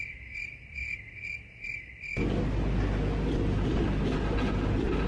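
High-pitched rhythmic chirping, about two chirps a second, that stops abruptly about two and a half seconds in. After it comes a steady noisy room sound with small clicks and scrapes from the pumpkin carving.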